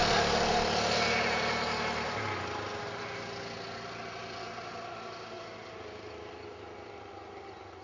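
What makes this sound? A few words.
motorcycle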